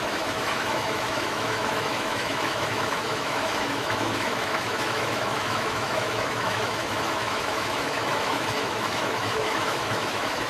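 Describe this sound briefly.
Aquarium filter and pump running: a steady wash of water noise with a faint hum.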